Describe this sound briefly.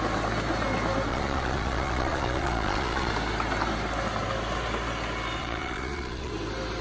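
Heavy diesel earthmoving machinery running steadily under load.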